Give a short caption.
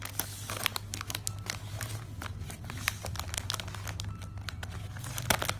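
Plastic courier mailer bag crinkling and rustling as it is handled and opened by hand, in irregular crackles.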